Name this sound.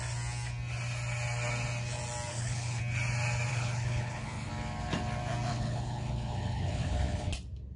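hair clippers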